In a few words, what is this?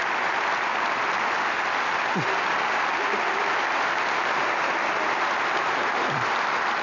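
applause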